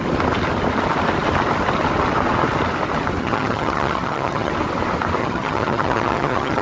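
Vehicle rolling along a dirt and gravel road: steady tyre and road noise with a fine crackle of gravel under the tyres.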